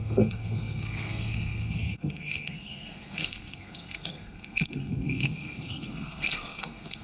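Small birds chirping, with a quick run of repeated high notes in the first two seconds and scattered calls after. A single sharp click about five seconds in.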